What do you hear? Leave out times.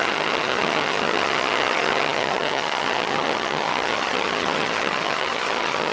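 A steady, even rushing noise of town traffic, with no distinct events standing out.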